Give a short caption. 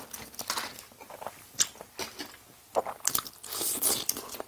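Close-miked chewing of jajangmyeon noodles: wet mouth clicks and smacks throughout.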